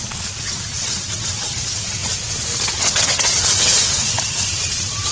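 Dry leaf litter crackling and rustling under a monkey's footsteps, in many short irregular crackles, over a steady high hiss of forest background. A short bird whistle comes near the end.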